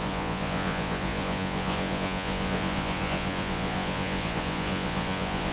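A steady rushing din with a low hum running under it, without clear breaks or separate events.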